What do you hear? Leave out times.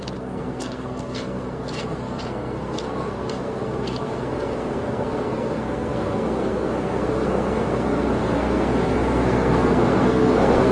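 Road-rail vehicle, a rail-mounted excavator towing a flatbed trailer, running along the railway track on its diesel engine.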